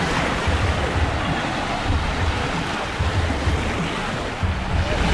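Small waves washing onto a sandy beach, with wind buffeting the microphone in low rumbles; the surf grows louder near the end.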